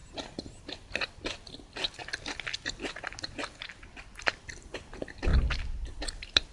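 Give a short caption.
Close-up chewing of a large-size strawberry-white Kinoko no Yama, a chocolate-capped cracker biscuit.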